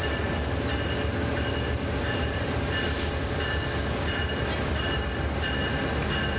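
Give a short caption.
Amtrak GE P42DC diesel-electric locomotive, its V16 diesel engine running as it moves slowly past.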